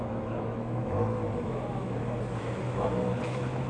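Street ambience: a steady low engine hum from a vehicle or nearby traffic, with faint voices underneath.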